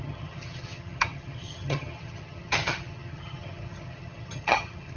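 Kitchenware clattering as a colander of washed spinach is tipped into a frying pan: a handful of short, sharp knocks, the loudest near the end, over a steady low hum.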